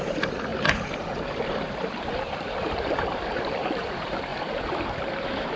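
River water rushing past steadily. Two short sharp clicks come in the first second.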